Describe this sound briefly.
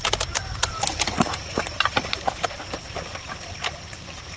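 Irregular light taps and clicks, scattered unevenly with a few sharper knocks, over a faint steady background.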